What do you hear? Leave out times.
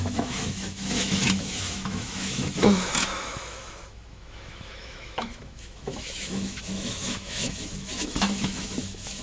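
Green scouring sponge scrubbing the plastic walls inside a microwave oven.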